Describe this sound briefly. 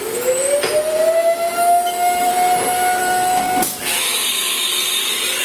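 Air turbine spindle in a CNC mill spinning up on compressed air.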